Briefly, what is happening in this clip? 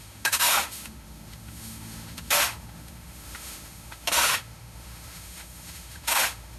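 Shovel scooping and tossing crumbly, gravelly composting chicken manure.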